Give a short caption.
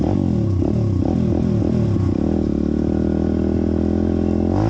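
Pit bike's small single-cylinder four-stroke engine running under load while being ridden, heard close up from the rider's helmet. Its pitch rises and falls with the throttle.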